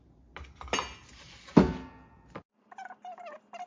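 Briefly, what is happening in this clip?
Small eggplants handled at a stainless steel colander and plastic cutting board: two sharp knocks.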